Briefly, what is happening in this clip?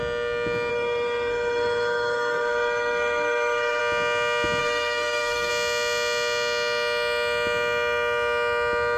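Rotating siren holding a steady two-note alert tone rich in overtones. It swells and fades gently as the horn turns toward and away, with a few short thumps in the background.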